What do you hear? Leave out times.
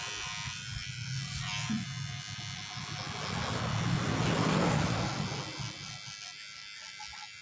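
Cordless electric hair clipper running with a steady high buzz as it cuts short hair on the side and back of the head, with small clicks along the way.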